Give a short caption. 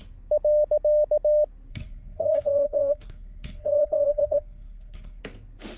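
Morse code practice audio: a 600 Hz sidetone keying random characters at 18 wpm.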